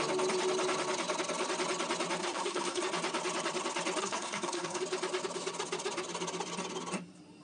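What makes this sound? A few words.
hand saw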